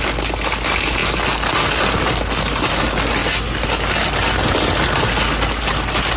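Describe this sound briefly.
Clear plastic wrapping crinkling and crackling as it is pulled and slid off a rolled canvas.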